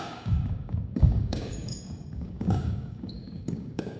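Pickleball rally: sharp pops of paddles striking the hollow plastic ball and the ball bouncing on the wooden floor, about eight hits at an uneven pace, each ringing briefly in the large hall. Brief high squeaks of court shoes on the floor come between hits.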